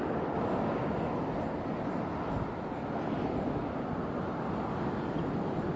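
Steady rushing outdoor noise of wind and distant road traffic, with no distinct events.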